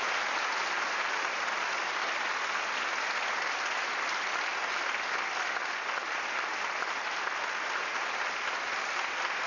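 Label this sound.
applause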